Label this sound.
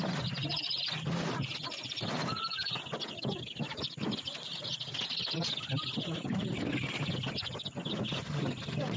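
chicks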